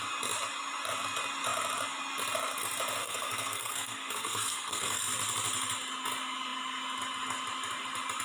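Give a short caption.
Electric hand mixer running steadily, its beaters whipping egg whites in a stainless steel bowl toward stiff peaks.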